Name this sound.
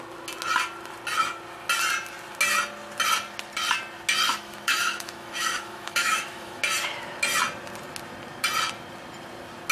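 stirring spoon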